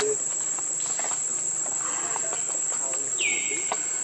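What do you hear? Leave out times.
Steady high-pitched drone of insects chirring.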